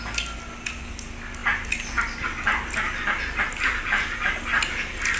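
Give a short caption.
Ducks quacking.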